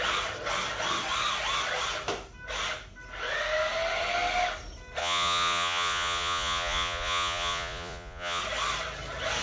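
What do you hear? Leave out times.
Small electric motor and gear drive of an RC drift car whining in throttle bursts, rising in pitch as it speeds up, with a few short pauses where the throttle is let off.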